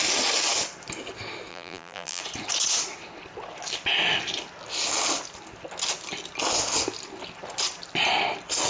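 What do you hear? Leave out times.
A man slurping spicy instant ramen noodles in repeated noisy pulls.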